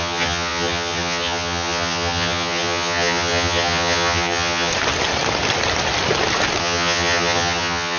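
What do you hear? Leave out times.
Steady rain with many separate drops pattering on a surface.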